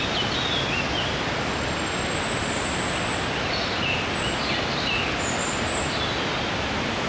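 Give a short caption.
Forest ambience: a steady, even rushing noise with small birds chirping and trilling over it, the birds mostly in the first two-thirds.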